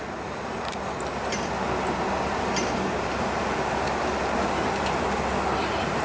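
Steady road noise of a car travelling at highway speed: tyre and engine noise with wind, and a few faint clicks.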